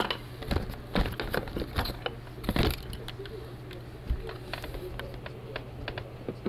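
Scattered sharp plastic clicks and knocks as a switched-off Shark Navigator upright vacuum is handled and moved, with two louder knocks about a second and two and a half seconds in.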